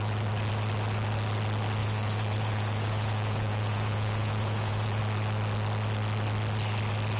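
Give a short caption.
Motor scooter engine running at a steady pitch while cruising at constant speed, over a rush of wind and road noise.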